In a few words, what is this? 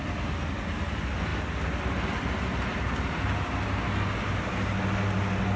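truck engine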